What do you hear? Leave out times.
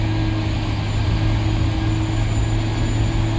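A loader-mounted Larue snowblower and heavy diesel engines running steadily while snow is blown into a dump truck, with a steady droning hum.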